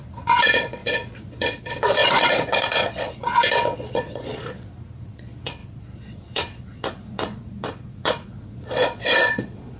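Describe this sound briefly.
A large embossed metal bowl knocked, tipped and scraped by hand, clattering and ringing in bursts with short quiet gaps between.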